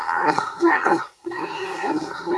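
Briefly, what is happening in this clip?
Dromedary camel calling.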